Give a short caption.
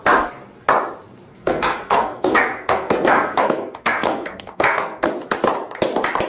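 A slow clap by a small group.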